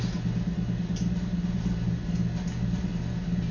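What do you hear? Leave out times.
A steady low electrical hum, with a few faint clicks and rustles as a microphone on its boom arm is handled.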